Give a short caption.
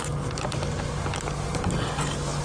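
Hands handling a nylon tent's fabric: a few light, irregular clicks and rustles over a faint steady low hum.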